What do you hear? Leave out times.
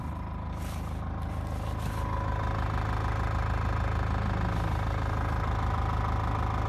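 A Land Rover Series 3's 2.25-litre three-main-bearing diesel engine idles steadily, heard from the rear of the vehicle near the exhaust.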